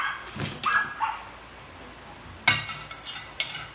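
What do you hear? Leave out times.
A small dog barking in quick runs of short yaps.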